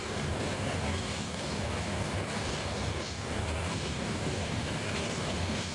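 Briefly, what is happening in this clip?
Freight train of loaded open-top hopper cars rolling past: a steady, loud rumble and clatter of steel wheels on the rails, with scattered clicks from the wheels over the rail joints.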